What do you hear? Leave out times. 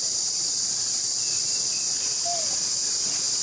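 A steady, high-pitched drone of an insect chorus, with a few faint rustles now and then.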